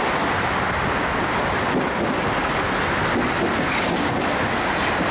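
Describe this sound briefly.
An AnsaldoBreda Sirio tram running along street track, with a steady high tone under the rolling noise.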